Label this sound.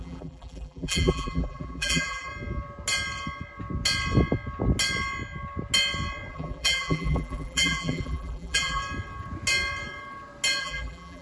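crossing bell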